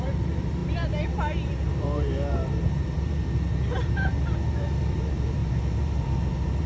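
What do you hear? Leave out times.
Boat engine running steadily: a loud, unchanging low drone with a faint steady whine above it.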